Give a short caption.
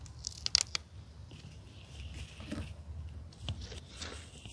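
Green onion stalks being picked by hand.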